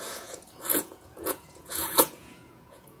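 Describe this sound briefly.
A child slurping instant noodles off chopsticks: a string of short, hissy slurps and breaths.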